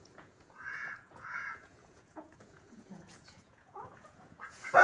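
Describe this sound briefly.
Farmyard chickens and ducks calling.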